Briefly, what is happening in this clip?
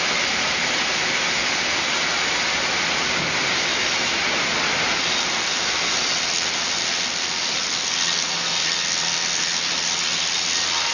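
Sawmill canter slabber running as a log feeds through it: a steady, noisy hiss throughout.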